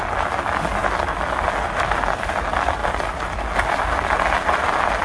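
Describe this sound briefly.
Steady rushing noise with a deep rumble: wind buffeting the microphone and tyre noise while riding the Himiway Cruiser e-bike.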